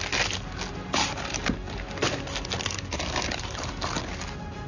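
Plastic cookie packages crinkling and rustling as they are handled, in irregular sharp bursts that thin out about four and a half seconds in.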